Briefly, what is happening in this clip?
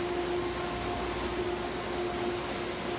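Amtrak P32 diesel-electric locomotive and its train standing at the platform with their equipment running: a loud steady drone with a constant high whine and a lower hum that comes and goes.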